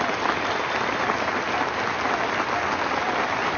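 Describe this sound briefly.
Audience applauding.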